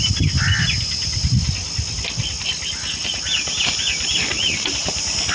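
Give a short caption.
Rural outdoor ambience: a steady high insect buzz.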